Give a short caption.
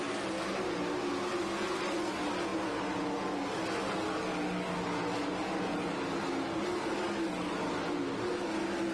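A field of 410 sprint cars racing on a dirt oval, their 410-cubic-inch methanol V8s running flat out. The sound is loud and continuous, with several engine notes overlapping and wavering up and down in pitch as the cars lap.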